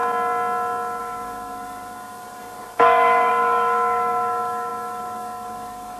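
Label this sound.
clock bell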